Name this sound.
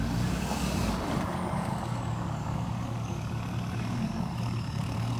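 diesel pickup engine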